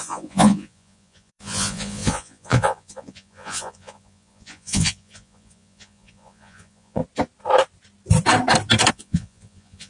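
Light scrapes, taps and rustles of hands handling thin wires and an earphone cable on a tabletop, in short irregular spells, over a faint steady hum.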